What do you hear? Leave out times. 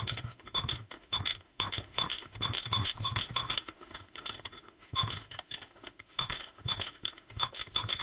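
Rapid runs of small metallic clicks and clinks as a wrench turns the forcing bolt of a pulley puller, pressing the pulley off a power steering pump shaft.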